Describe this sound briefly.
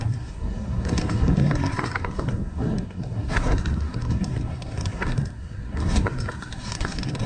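Mountain bike rolling fast down a dirt and gravel trail: tyres crunching over loose stones, the bike rattling and knocking over bumps, with wind rumbling on the microphone.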